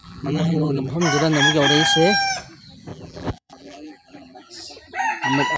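Rooster crowing: one long crow about half a second in, followed by a shorter call near the end.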